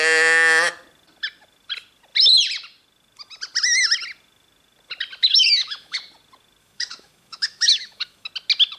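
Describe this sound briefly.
Novelty animal-sound toys worked by hand.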